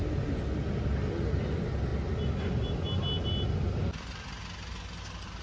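Low rumbling noise of a moving vehicle, which cuts off abruptly about three and a half seconds in.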